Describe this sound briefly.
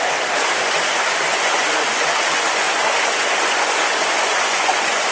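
Steady rushing of flowing water in a small stream, even and unbroken.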